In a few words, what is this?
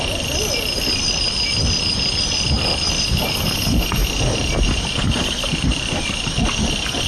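insects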